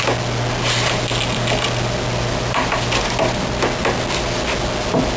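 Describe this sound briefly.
A ferret nosing and pulling at a crinkly plastic treat bag.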